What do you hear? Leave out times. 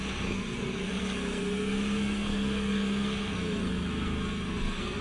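ATV engine running under way on a dirt trail, its pitch rising and falling again and again as the throttle is opened and eased off.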